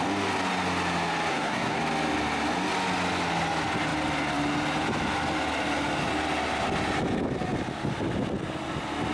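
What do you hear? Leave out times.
1956 Mercedes-Benz 190SL's four-cylinder engine running as the roadster drives past and moves off at low speed, in several takes joined by abrupt cuts.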